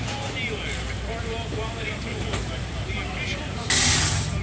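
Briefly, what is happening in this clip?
Several people talking over a steady low rumble.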